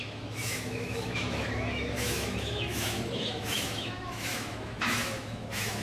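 Irregular short swishing or scraping strokes, several a few seconds apart, over a low steady hum, with birds chirping and cooing faintly.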